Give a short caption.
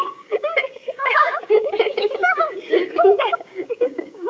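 Young children's high-pitched voices giggling and chattering without clear words, with no pause.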